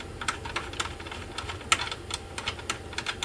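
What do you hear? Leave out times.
M6 steel screw being turned by hand into freshly thread-milled holes in an aluminium plate, testing the threads.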